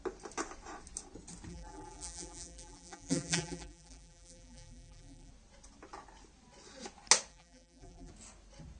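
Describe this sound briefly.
Scattered knocks, clicks and rustles of a mixer grinder and its power cord being handled, with a few sharper clicks.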